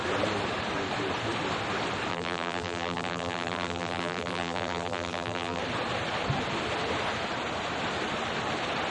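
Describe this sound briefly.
Steady rush of flowing river water, with elephants wading and splashing in it.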